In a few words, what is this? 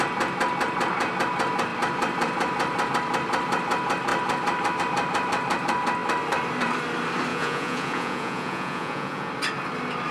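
hydraulic hammer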